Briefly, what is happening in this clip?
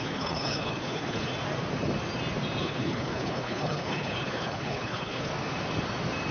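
Dense motorbike and scooter traffic: a steady din of many small engines.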